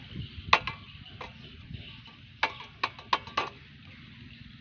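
Several sharp clicks or taps: one about a second in, then a quick run of four about two and a half seconds in, over a faint steady outdoor background.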